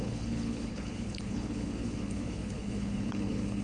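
A steady low hum of outdoor background, with a faint click about three seconds in as a putter taps a golf ball on a short tap-in putt, and a few small clicks near the end.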